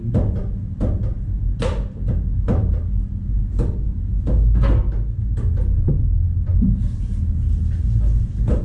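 Restaurant kitchen clatter: irregular knocks and clanks of cookware and utensils, a sharper one about one and a half seconds in, over a steady low rumble from the cooking line.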